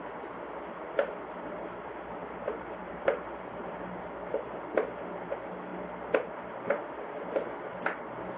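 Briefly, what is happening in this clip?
Cats' paws and claws tapping and clicking irregularly on wooden floorboards as two cats spar, about twenty light taps scattered over a steady whooshing background noise.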